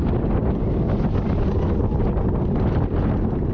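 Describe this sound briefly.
Roller coaster train running at speed on a steel track: wind buffeting the on-ride microphone over the steady rumble and clatter of the wheels.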